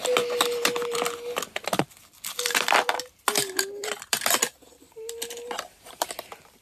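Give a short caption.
Plastic bag and paper crinkling and crackling as they are handled and stuffed into a toy garbage truck's hopper.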